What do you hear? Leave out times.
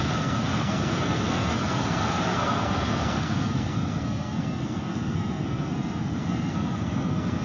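Ocean surf breaking and washing up a sandy beach in a steady, continuous wash, with wind rumbling on the microphone. A faint steady high tone runs underneath.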